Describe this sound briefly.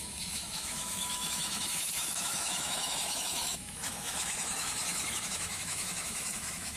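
An MN99S scale RC crawler driving through a shallow muddy stream: its small electric drive motor whining while the tyres churn and splash the water. The sound is uneven.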